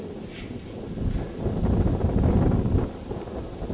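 Wind gusting across the microphone: a low, blustery noise that builds about a second in and eases near the end.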